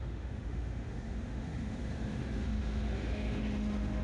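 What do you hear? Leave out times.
Steady street traffic rumble, with one vehicle passing.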